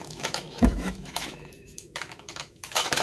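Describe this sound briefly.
Clear plastic packaging crinkling and snapping in irregular clicks and rustles as it is handled and cut open with scissors.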